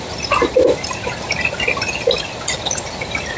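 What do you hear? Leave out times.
Rain easing to a gentle fall, heard as irregular dripping and pattering of water drops.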